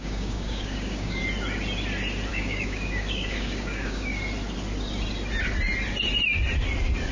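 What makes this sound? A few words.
birds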